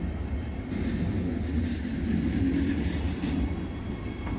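Train crossing a steel railway bridge, heard from the walkway beside the tracks: a steady low rumble.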